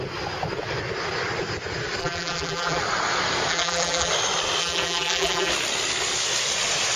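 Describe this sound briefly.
Jet engines of taxiing airliners, a Boeing 747 among them, running at taxi power.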